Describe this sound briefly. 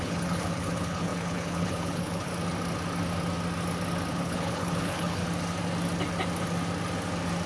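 A steady low mechanical hum throughout, with faint sticky squishing and small clicks of flour-and-oil homemade slime being kneaded and pressed by hand.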